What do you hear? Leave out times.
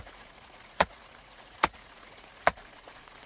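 Small hatchet chopping into a wooden plank.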